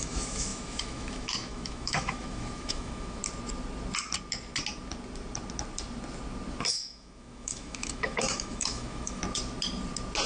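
Scattered light clicks and taps of rubber bands being worked off the clear plastic pegs of a Rainbow Loom with a metal hook and fingers, the bands snapping loose and the hook knocking the pegs.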